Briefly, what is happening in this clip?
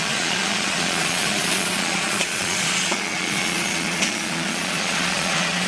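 RazorGage RazorOptimal automated optimizing chop saw running steadily, cutting 3/4 alder lumber into parts.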